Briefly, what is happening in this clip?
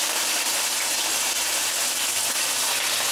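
Wine-marinated rabbit pieces browning in hot olive oil in a skillet on medium-high heat: a steady sizzle, with a couple of faint ticks.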